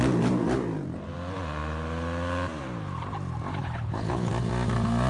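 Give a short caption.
Sport quad ATV engines revving hard under throttle, the pitch climbing and falling again several times.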